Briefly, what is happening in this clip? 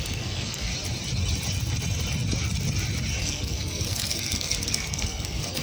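Strong wind in a snowstorm buffeting the microphone: a steady low rumble with a hiss over it.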